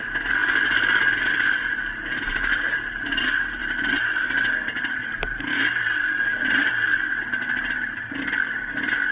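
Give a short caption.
Yamaha DT 180's two-stroke single-cylinder engine running under way off-road, its revs rising and falling.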